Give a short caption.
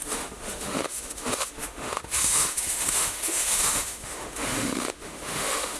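Close-miked chewing and biting of soft freezer frost: a continuous dense crunching of ice in the mouth, with a fresh bite taken from the frost block.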